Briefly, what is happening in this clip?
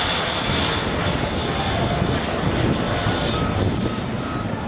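Radio-controlled model jet's turbine engine in flight: a steady rushing jet noise with a thin high whine that glides slowly in pitch, swelling and fading as the plane passes.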